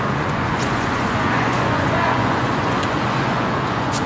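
Steady outdoor background noise, with a few sharp clicks near the end.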